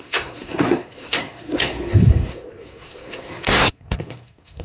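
Rustling and small clicks from a handheld phone being carried and moved, with one loud short knock or thump on the microphone about four seconds in.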